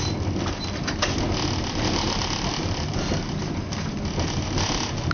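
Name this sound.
train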